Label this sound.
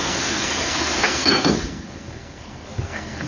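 steam locomotive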